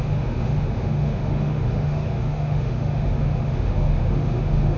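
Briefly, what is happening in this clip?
Steady low hum and rumble with a faint steady tone above it, unchanging throughout.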